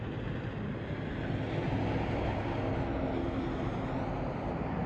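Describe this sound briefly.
Big diesel trucks going by on the highway.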